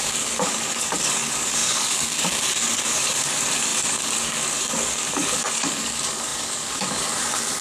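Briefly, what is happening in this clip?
Morels, onion and egg sizzling steadily in a frying pan while a wooden spatula stirs them, with scattered short knocks and scrapes of the spatula against the pan.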